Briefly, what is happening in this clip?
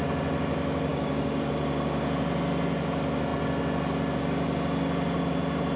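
Kubota BX subcompact tractor's three-cylinder diesel engine running steadily while it mows across a steep bank.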